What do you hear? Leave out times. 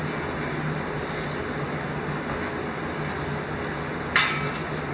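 Steady mechanical hum and hiss.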